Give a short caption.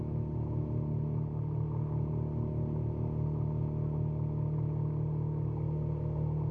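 Outboard motor running steadily at speed, driving a small aluminum fishing boat, with water rushing past the hull. The engine note holds one steady pitch throughout.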